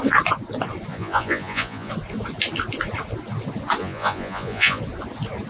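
Close-miked mouth sounds of someone chewing soft mini durian flesh: scattered small clicks and smacks, the sharpest one just after the start.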